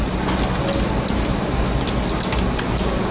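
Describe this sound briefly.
Light, irregular clicks of a computer keyboard and mouse being worked, over a steady low hum.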